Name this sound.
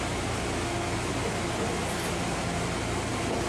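train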